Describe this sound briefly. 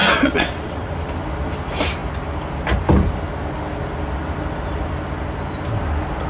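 Knocks and clicks of a switched-off plunge router being handled on a plywood template.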